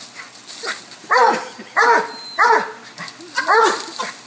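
Dog barking four times while playing chase, each bark short and falling in pitch.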